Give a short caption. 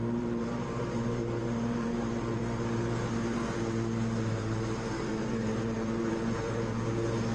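Tractor engine running steadily while driving, a loud even drone with a slight pulsing in its low hum.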